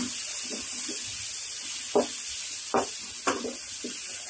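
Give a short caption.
Chopped vegetables sautéing in hot oil in a kadai, sizzling steadily while a spatula stirs them, scraping and knocking against the pan at irregular intervals.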